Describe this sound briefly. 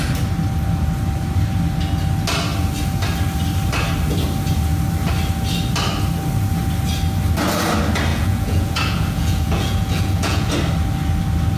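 Commercial kitchen clatter: scattered knocks and clinks of utensils and cookware over a steady low hum and a faint steady whine.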